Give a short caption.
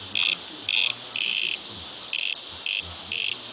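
Cicada singing.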